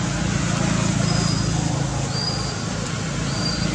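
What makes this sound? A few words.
road traffic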